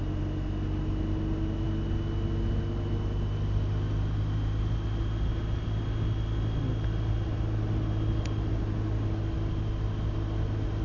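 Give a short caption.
Touring motorcycle running at a steady cruise, engine hum mixed with wind and road noise as heard from the rider's seat.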